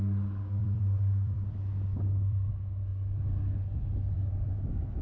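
Seaplane's propeller engines droning at a steady pitch, then fading away over the next few seconds. Wind rushing on the microphone takes over near the end.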